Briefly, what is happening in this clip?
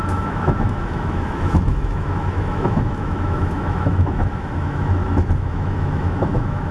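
Car driving at highway speed, heard from inside the cabin: a steady low rumble of tyres and engine.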